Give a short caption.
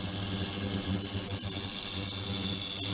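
Ultrasonic tank system running: a steady electrical buzzing hum with thin high whines above it, the low hum swelling and fading unevenly.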